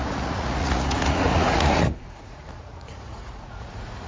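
Power liftgate of a Mercedes-Benz GLK 350 lowering on its motor. A steady rushing noise covers the first two seconds and cuts off suddenly, leaving a quieter background.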